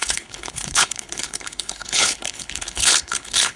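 Foil wrapper of a 2009 Topps Finest baseball card pack being torn open and crinkled by hand: a run of sharp crackles and tears, loudest about half a second in and over the last two seconds.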